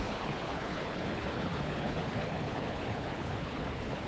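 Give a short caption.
Mountain stream rushing over rocks: a steady hiss of water that swells for a while.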